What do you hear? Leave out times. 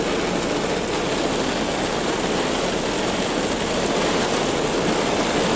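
Heavy thunderstorm downpour: a steady rush of rain pouring onto pavement.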